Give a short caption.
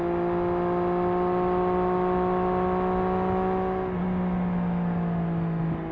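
Triumph Street Triple S three-cylinder engine through an SC Project SC1-R slip-on exhaust with its dB-killer fitted, pulling along at moderate throttle.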